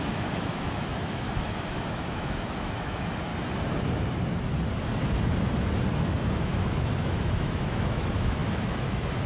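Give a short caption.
Ocean surf breaking and washing up a sandy beach: a steady rush of noise that swells and eases gently.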